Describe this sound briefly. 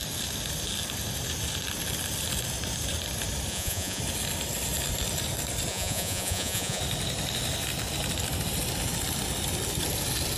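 Live-steam miniature locomotive running past with its coaches.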